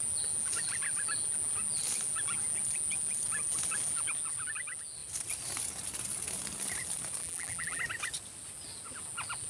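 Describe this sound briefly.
Yellow-vented bulbuls chirping and calling in the undergrowth around the nest.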